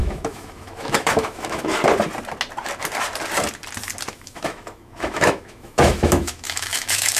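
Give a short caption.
Plastic wrap and foil card-pack wrappers crinkling and tearing as a 2023 Panini Certified football hobby box is cut open and its packs pulled out and ripped open.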